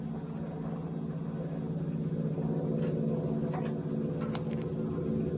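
Steady low machine hum with a fast, regular pulsing in it, and a few short, sharp clicks in the second half.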